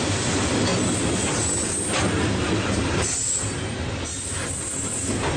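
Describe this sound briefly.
Coal hopper cars of a long freight train rolling past at close range: a steady rumble and clatter of steel wheels on rail, with high-pitched wheel squeals coming and going several times.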